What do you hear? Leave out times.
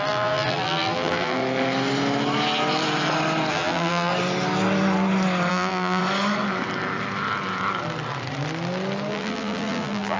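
Several bilcross race cars' engines running hard at once. Their pitch repeatedly rises and falls as they rev up through the gears and lift off for corners, over one another, without a break.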